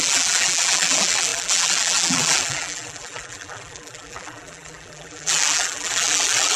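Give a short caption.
Plastic bags of packing material crinkling and rustling loudly as they are handled and stuffed into a wooden shipping crate.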